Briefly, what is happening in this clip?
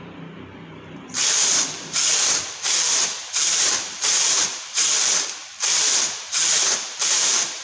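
Chunky-gauge knitting machine carriage pushed back and forth across the needle bed, knitting rows.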